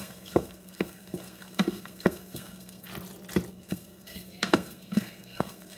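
Wooden spoon stirring elbow macaroni in thick melting cheese and butter in a stainless steel pot. The strokes come about twice a second, a wet squelching with the spoon knocking and scraping against the pot.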